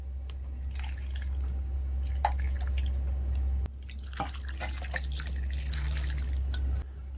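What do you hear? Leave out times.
Water poured from a bowl into a frying pan of radish chunks and seasoning paste, splashing and trickling in two long pours.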